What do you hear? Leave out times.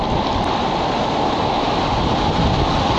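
Whitewater rushing in a steady, loud, unbroken roar, with wind buffeting the microphone.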